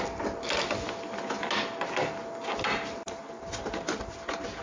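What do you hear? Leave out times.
Irregular plastic clicks, taps and rattles as a microwave door interlock switch and its wiring are handled by hand and pushed back into the plastic door-latch housing.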